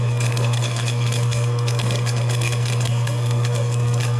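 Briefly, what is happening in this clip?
Stick welding arc from a Vulcan Commander 225 transformer welder running 7018 rod.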